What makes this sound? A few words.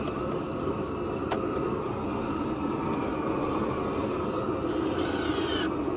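cordless drill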